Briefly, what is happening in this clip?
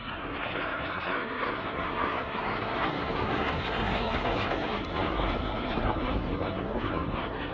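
A pair of Eurofighter Typhoon fighter jets passing low overhead.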